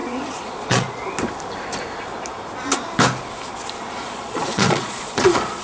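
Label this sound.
toy plates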